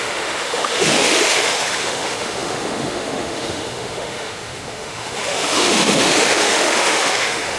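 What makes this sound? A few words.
ocean waves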